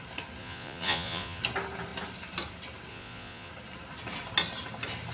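Perforated metal skimmer clicking and scraping against a steel kadhai as it turns thekua frying in hot oil. A handful of sharp knocks, the loudest near the end, over a faint sizzle.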